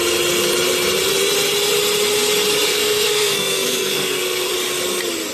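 Electric stand mixer motor running at speed, whisk turning in an empty stainless steel bowl: a steady motor whine over a hiss, dropping slightly in pitch just before it cuts off abruptly near the end.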